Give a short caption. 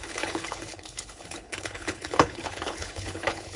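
Reformed gym chalk blocks being crushed and crumbled by hand: irregular dry crunching and crackling, with a sharp snap every so often as a block breaks.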